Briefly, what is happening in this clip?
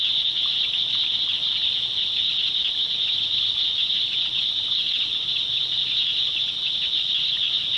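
Steady, high-pitched swamp chorus of many small calling animals: a dense trill of rapid pulses.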